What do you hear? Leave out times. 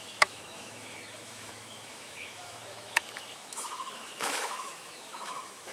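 Birds calling in the open.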